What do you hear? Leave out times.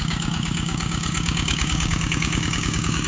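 Kubota two-wheel walking tractor's single-cylinder diesel engine running steadily under load as it works the field, with a fast even chugging rhythm.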